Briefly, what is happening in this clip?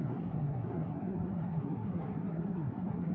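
Steady cabin noise of a jet airliner in cruise: an even engine and airflow rumble and hiss.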